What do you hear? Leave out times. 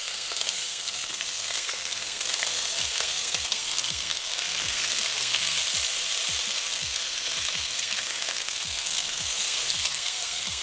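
Sliced potatoes frying in hot oil in a frying pan, a steady sizzle.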